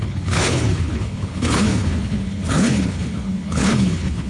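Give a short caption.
Ducati Pantah TT2 racer's air-cooled 90-degree V-twin fires up and is warmed up. The throttle is blipped over and over.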